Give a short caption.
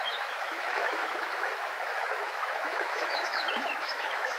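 Shallow brook flowing steadily, an even rush and gurgle of water.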